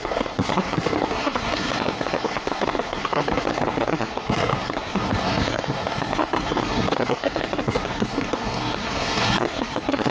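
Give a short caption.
Aerial fireworks: a dense, continuous crackle of gold crackling stars, with an occasional louder bang of a shell bursting.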